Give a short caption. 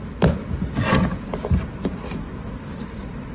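Watch packaging handled by hand: scattered sharp clicks and one loud knock from a fabric-covered watch box.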